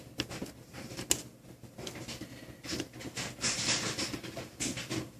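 Small screwdriver working the tiny screws out of a Samsung Galaxy Note 2's plastic back frame: faint, irregular clicks and light scraping, with one sharper click about one and a half seconds in.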